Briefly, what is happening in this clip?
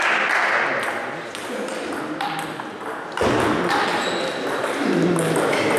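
Table tennis rallies: the celluloid ball clicking off bats and table.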